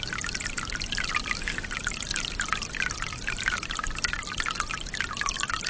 Šlavantai, Lithuania - Water spring running through a pipe
A stereo recording of a water spring running through a specially installed PVC pipe. Some forest ambience and wind can be heard as well. Recorded using ZOOM H5.